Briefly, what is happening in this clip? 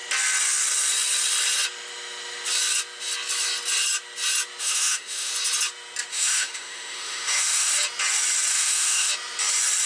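A wood lathe running with a steady hum while a gouge cuts a small wooden spindle.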